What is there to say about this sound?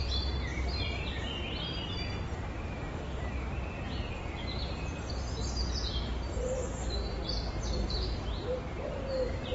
Soundscapes > Nature
2025 05 19 11h55 Albi - Lechappee vert - Pont Est
Subject : The bridge to the very east of "L"échappee vert" of albi. Facing East. Date : 2025 05/May 19 around 13h Location : Albi 81000 Tarn Occitanie France Weather : Rather clear sky nice weather. Hardware : Zoom H2n on a "gooseneck/clamp" combo for action cams. Processing : Trim and normalised.
81000, albi, ambience, Early-afternoon, field-recording, H2n, May, Occitanie, tarn, urbain-nature, urbain-park